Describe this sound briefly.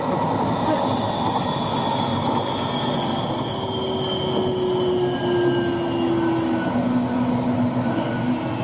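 Modern electric tram running fast on rails: steady rolling and running noise with the whine of its electric traction drive.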